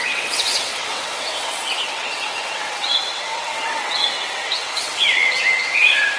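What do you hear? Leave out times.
Forest ambience: a songbird repeats short, quick, high-pitched warbling phrases over a steady background hiss.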